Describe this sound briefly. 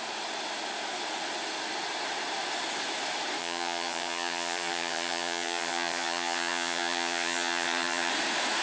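Loaded Scania heavy truck's diesel engine working hard on a steep climb.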